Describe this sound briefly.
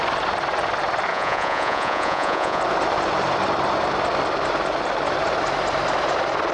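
AH-64 Apache attack helicopter flying low.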